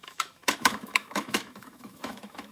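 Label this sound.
handling objects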